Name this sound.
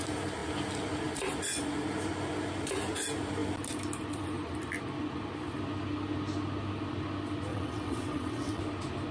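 dishes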